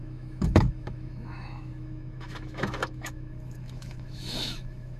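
Peugeot 308 1.6 petrol engine idling steadily, heard from inside the cabin. A loud knock comes about a second in, then a few clicks and a short rustle as equipment is handled in the car.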